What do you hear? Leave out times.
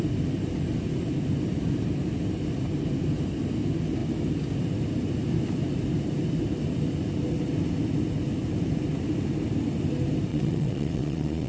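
Cabin noise of an Airbus A320-family jet airliner climbing after takeoff: a steady, loud rumble of the engines and airflow.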